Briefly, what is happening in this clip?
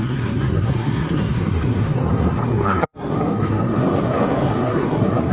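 Riding noise from a motorcycle in traffic: wind rushing over the microphone with a steady engine and road rumble.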